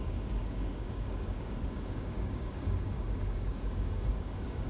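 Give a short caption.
Steady low rumble of a car's tyres and engine heard from inside the cabin while driving, with a few brief, quiet voices.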